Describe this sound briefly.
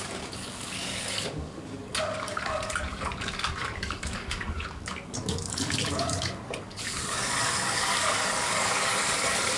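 Tap water running into a stainless steel bowl of raw chicken pieces in a steel sink, splashing as the pieces are rinsed and turned by hand.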